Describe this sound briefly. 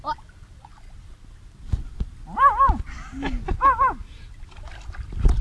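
Shallow river water sloshing and splashing around people's legs and hands as a giant Wels catfish is held in the water for release.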